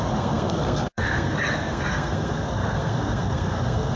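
A bird calling three times in quick succession, a little over a second in, just after a brief dropout in the sound, over steady outdoor background noise.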